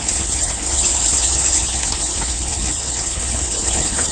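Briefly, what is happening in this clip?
Diced onion and vegetables sizzling in oil in a nonstick saucepan: a steady high hiss, with small scrapes and taps from a silicone spatula stirring.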